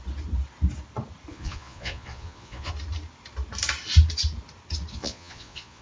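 A Bengal cat clawing at cupboard drawers, trying to pry them open: irregular claw scratches and clicks on the drawer fronts with soft knocks and rattles. The loudest scrape and knock come about four seconds in.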